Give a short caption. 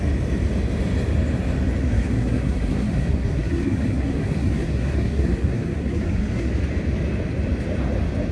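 Freight cars of a passing mixed train rolling by at steady speed, a continuous low rumble of wheels on rail.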